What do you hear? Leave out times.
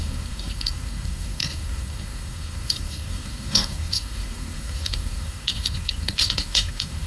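Small plastic model-kit parts of an SMP Gao King eagle clicking as they are handled and pressed together: scattered single clicks.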